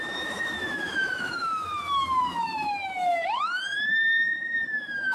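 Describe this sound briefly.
Fire truck siren wailing: the tone rises quickly.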